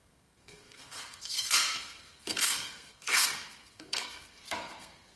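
A hand tool scraped across wood in about five quick strokes, one every half second or so, each starting sharply and fading away.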